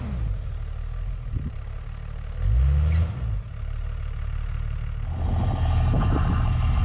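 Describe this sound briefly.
Ram 2500 plow truck's engine revved in two short bursts that rise and fall in pitch.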